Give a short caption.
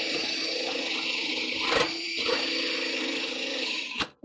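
Cordless drill spinning a wheel attachment against the dryer's sheet-metal front panel, grinding off old excess sealer: a steady motor whine with scraping.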